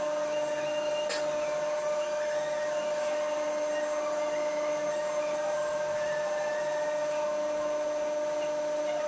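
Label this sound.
hum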